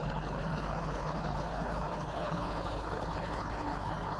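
Kubota L4708 tractor's 47-horsepower diesel engine running steadily under load as it pulls a disc ridging plough through the soil.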